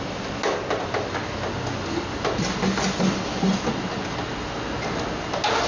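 Electric air fryer switched on and running with a steady fan whir, with knocks as it is handled on a wooden board: one sharp knock under half a second in and another near the end.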